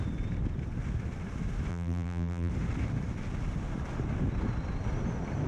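Wind buffeting the microphone of a camera carried by a skier going downhill at speed: a steady, loud low rumble.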